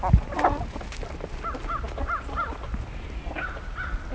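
Birds calling: a loud, harsh, caw-like squawk at the very start, then several short, repeated chirping notes.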